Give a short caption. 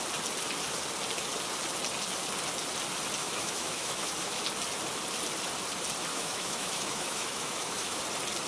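Steady rain falling, a dense even hiss of drops with a few slightly louder single drop taps.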